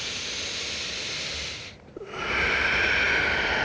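A man's deep breath close to a headset microphone: an inhale of about two seconds, then, after a brief pause, a longer and louder exhale.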